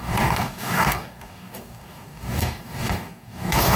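Phillips screwdriver backing out the small screws of a laptop's plastic bottom plate, with hands handling the case: a string of short clicks and scrapes, the loudest near the end.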